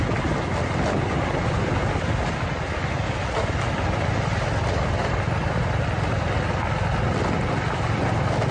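Steady low wind rumble on the microphone from riding along a rough lane, mixed with the running noise of the motorbike it rides on.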